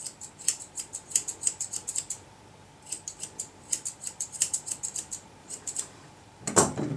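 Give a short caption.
Grooming scissors snipping through a poodle's coat in quick runs of crisp snips.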